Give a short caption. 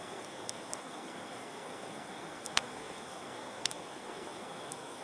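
Small sharp clicks at irregular intervals from a tiny 15 mm Maru Nano 3x3 twisty cube as its layers are turned by fingertips, over a steady faint hiss.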